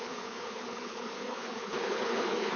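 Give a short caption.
A swarm of honeybees buzzing: a dense, steady hum that jumps abruptly in loudness at a few points.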